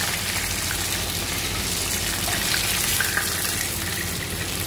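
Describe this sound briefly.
Chicken pieces deep-frying in hot oil in a pan: a steady sizzle.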